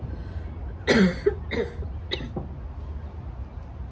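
A woman coughing in a short fit: one hard cough about a second in, followed by three or four smaller coughs.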